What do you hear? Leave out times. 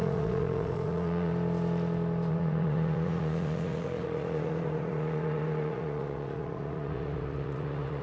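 ACA Cyclone 120 outdoor warning siren sounding its steady alert tone, loud, with its pitch sinking slowly and a lower steady drone underneath. The siren is reverse-wired, yet still pretty loud.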